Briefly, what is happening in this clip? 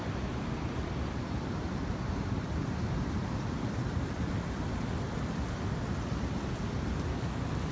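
Steady rushing of a fast, silty glacial river over boulders.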